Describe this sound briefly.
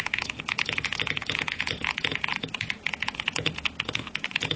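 Fast, continuous typing on a KBD67 Lite R3 mechanical keyboard fitted with lubed linear switches, Tecsee Carrots and C3 Tangerines in turn.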